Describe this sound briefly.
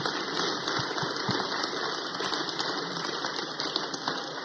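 A congregation applauding: many hands clapping in a steady, dense patter that holds at one level throughout.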